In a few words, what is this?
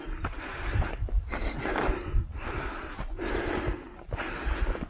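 footsteps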